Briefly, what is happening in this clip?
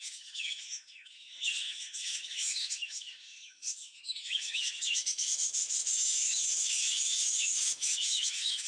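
A flock of caged budgerigars chattering and chirping continuously.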